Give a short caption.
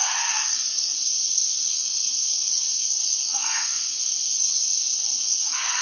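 Steady high-pitched outdoor hiss, like a drone of insects.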